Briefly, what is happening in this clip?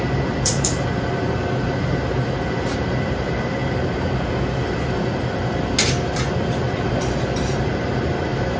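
Metal kitchen utensils and a steel sauté pan clattering.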